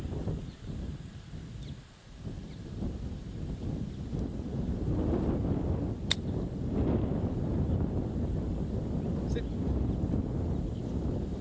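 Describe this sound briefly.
Wind buffeting the microphone in gusts.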